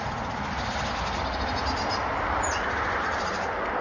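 Steady rushing outdoor noise, with a small bird's short high call about two seconds in; birds are scolding a cat on a lead.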